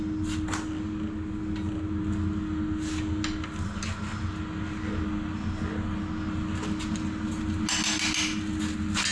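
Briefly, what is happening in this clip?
Metal tools knocking and tapping on coil-over shocks and coil springs during spring-compressor work.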